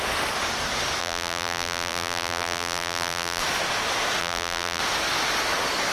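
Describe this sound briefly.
Rough surf and wind make a steady rushing noise of breaking waves.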